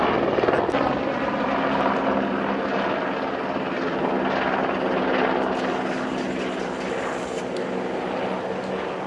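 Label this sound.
helicopter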